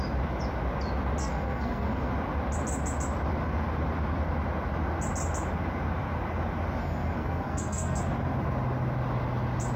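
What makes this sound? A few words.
bird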